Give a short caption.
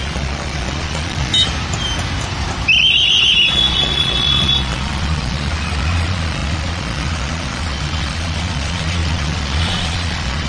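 Steady low rumble of congested road traffic heard from a car.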